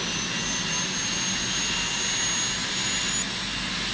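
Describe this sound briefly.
Jet engines spooling up.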